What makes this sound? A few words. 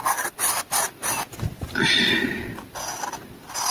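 marker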